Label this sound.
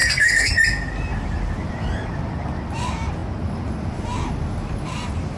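magpie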